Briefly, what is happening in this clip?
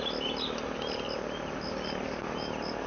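Outdoor jungle ambience.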